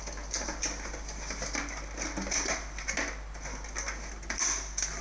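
Cardboard packaging of a CPU cooler handled by hand: faint rustling and scraping as the flaps are opened and a cardboard insert is lifted out, with one sharp tap about four and a half seconds in.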